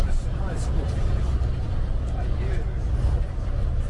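Steady low rumble of a coach's engine and tyres, heard from inside the passenger cabin as it drives along the road.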